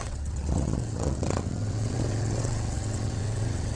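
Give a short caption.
Harley-Davidson Road Glide's V-twin engine running under the rider as the bike rolls slowly out through a crowd.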